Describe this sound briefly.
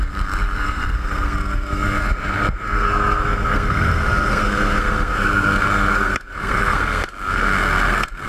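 Helicopter turbine whine and rotor noise inside the open-door cabin, with wind rush.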